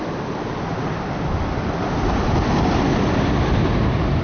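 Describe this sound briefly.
Surf washing against a rocky shoreline, with wind buffeting the microphone.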